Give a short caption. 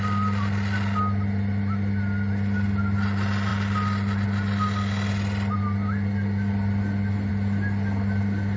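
Shoe finishing machine running with a steady motor hum while the edge of a boot's Vibram rubber sole is held against its spinning wheel.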